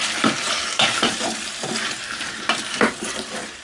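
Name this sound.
frying food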